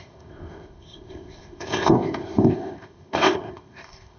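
Brass burner and metal wick-holder parts of an Aladdin oil lamp being handled: light metallic clinks and rubbing, with a short clatter about two seconds in and another about a second later.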